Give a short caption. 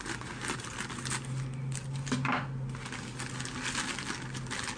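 Thin clear plastic bag crinkling and rustling as it is handled and opened, in irregular bursts, with a few sharp clicks along the way.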